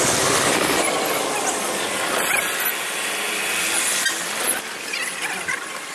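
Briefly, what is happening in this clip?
Road traffic heard from inside a car.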